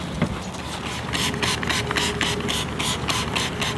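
A microfiber wash mitt rubbing over wet car paint: a quick run of short scratchy strokes, about six a second, starting a little over a second in.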